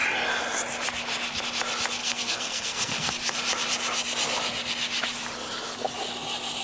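A brush scrubbing a giant tortoise's shell in quick, repeated strokes, scraping loose the white, flaking fungal growth to debride shell fungus.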